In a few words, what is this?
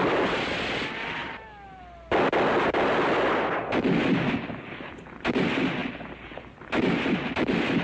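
machine gun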